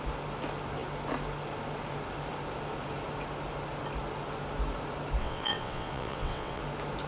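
Fried chicken being pulled apart by hand over a plate, with faint crackling and small clicks and one sharp clink about five and a half seconds in, over a steady low hum.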